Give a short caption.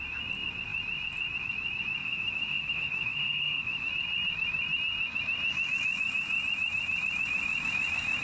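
High-pitched warning alarm on a Scania G440 heavy-haul tractor unit and lowbed trailer, warbling rapidly and without a break as the rig moves.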